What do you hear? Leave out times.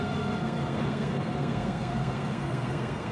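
Alstom Citadis 402 tram pulling away.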